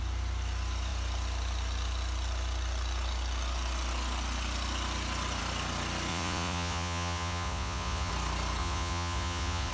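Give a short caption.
Petrol engine of a van-mounted pressure jetting unit running steadily, a constant low drone.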